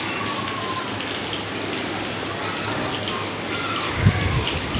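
Heavy rain falling steadily on a wet concrete rooftop, an even patter and hiss of drops, with a few dull bumps in the second half.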